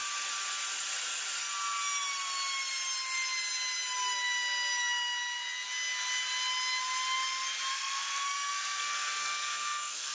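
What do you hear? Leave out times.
Makita trim router running at full speed and cutting a slot in plywood, a high motor whine with the rasp of the bit in the wood.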